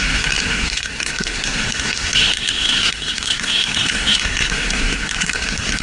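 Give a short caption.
Heavy rain crackling and pattering on a GoPro Hero3's waterproof housing on a moving motorcycle, over a steady hiss of wind and wet road. The KTM Duke 200's single-cylinder engine runs faintly underneath.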